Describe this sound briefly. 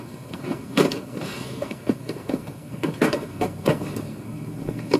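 Scattered clicks and light knocks of small hand tools being handled and set down.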